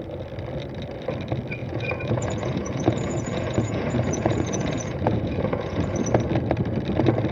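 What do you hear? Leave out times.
Bicycle riding noise on a cyclocross course: tyres rolling over rough ground and drivetrain rattle, with scattered knocks from bumps.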